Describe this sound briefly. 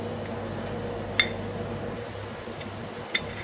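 Light metallic clicks and clinks from a painted telephone bell gong being handled and its centre fitting turned by hand.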